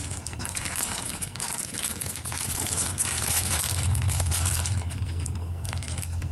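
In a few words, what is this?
crinkling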